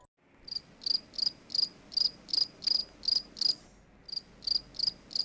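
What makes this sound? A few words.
cricket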